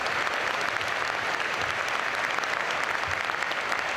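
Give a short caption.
Audience applauding: a steady round of applause, many hands clapping together.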